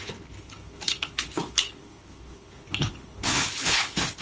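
Plastic packaging being handled: a few sharp clicks, a quiet pause, then short rustles of the wrapping near the end.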